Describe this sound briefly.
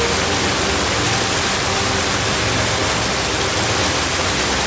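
Motorboat wake rushing and churning behind the moving boat, a steady wash of water, with a low hum beneath.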